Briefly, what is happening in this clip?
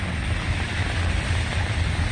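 Steady rain falling on a flooded street, over a constant low rumble of traffic.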